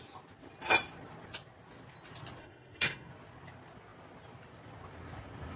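A spoon and dishes clinking during a meal: a few sharp clinks, the loudest about half a second in and another about two and a half seconds in.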